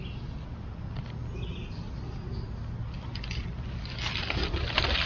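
Grass and leaves rustling as a hand reaches in to pick wild blackberries, with a louder burst of rustling about four seconds in that lasts about a second. Faint chirps are heard in the background.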